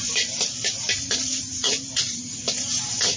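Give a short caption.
Egg and shallots sizzling in hot oil in a steel wok while a metal spatula repeatedly scrapes and clacks against the pan in quick stir-frying strokes.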